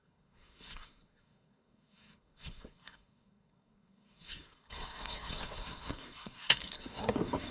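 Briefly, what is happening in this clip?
Noises of fishing from a kayak: water against the hull, scattered knocks and rattles from gear and movement on board, and bursts of low rumble.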